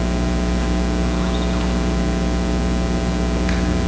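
Steady electrical hum with many overtones, unchanging throughout, with two faint ticks about two seconds apart.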